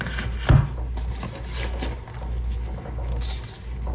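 Tissue paper wrapped around the arms of new sunglasses rustling and crinkling as they are handled, with one sharp knock under a second in.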